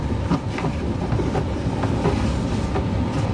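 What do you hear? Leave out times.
Batch ice cream freezer running.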